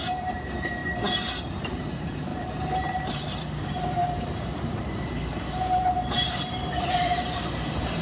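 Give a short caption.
Alishan Forest Railway narrow-gauge train rolling slowly past on a sharp curve, getting steadily louder as it nears. The wheel flanges squeal on and off against the rails, a high squeak broken by sharp metallic clicks.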